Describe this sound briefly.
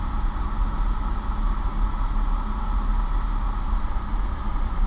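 Steady drone of a light aircraft's piston engine and propeller in level cruise flight, even in pitch and loudness.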